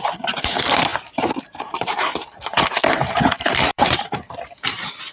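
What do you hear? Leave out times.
A trading-card box being cut open with a utility knife and its cardboard and plastic wrap torn away, in irregular ripping and scraping strokes.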